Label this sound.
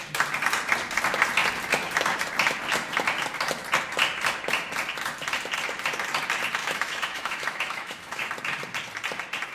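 applause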